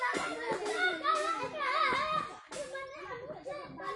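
A troop of macaques calling: many high-pitched squeals and coos overlapping, loudest in the middle, with a short lull near the end.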